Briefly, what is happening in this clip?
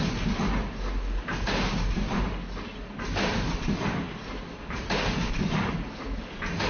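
Richpeace flat surgical mask production line running.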